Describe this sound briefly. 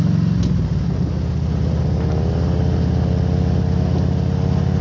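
Harley-Davidson Road King's V-twin engine running on the move, its pitch rising as it accelerates.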